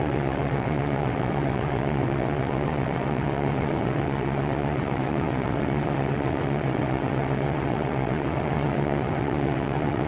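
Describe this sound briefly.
Steady engine-room noise of running marine diesel generator engines: a loud, unbroken low drone with a constant hum, unchanging throughout.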